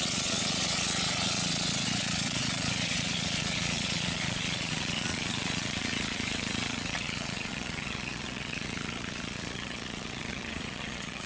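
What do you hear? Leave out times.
Six-rotor agricultural spraying drone with a 20-litre tank flying low, its rotors making a loud, steady drone.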